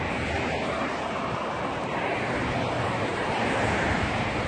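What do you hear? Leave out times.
Road traffic noise.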